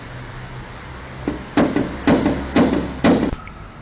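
A light tap, then four sharp hammer taps about half a second apart on a car's sheet-metal body panel: paintless dent repair, tapping the dented metal back into shape.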